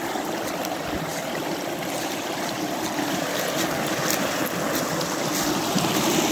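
Small, shallow forest stream running over stones: a steady rush of water that grows a little louder near the end, with a few faint footsteps on dry leaves.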